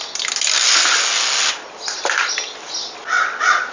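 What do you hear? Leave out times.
Red release liner being peeled off the double-sided adhesive tape on a plastic rocker panel cover, in several short pulls, with rustling as the piece is handled.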